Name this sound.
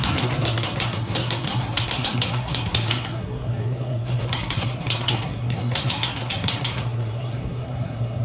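keyboard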